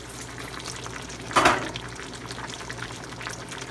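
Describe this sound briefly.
Chicken curry simmering in a pan: a soft, steady bubbling over a low hum.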